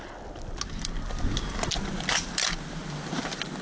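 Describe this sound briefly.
Shotgun shots fired from a duck blind at ducks over the decoys.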